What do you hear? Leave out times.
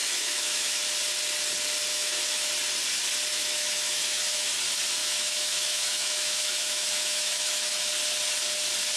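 Vacuum cleaner running steadily: a constant motor whine over a loud rush of air.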